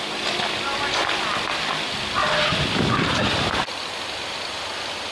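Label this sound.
ambience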